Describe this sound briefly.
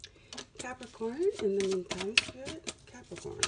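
A deck of tarot cards being shuffled in the hands and dealt onto a cloth-covered table: a long run of quick, crisp clicks and snaps of card stock, with brief pauses.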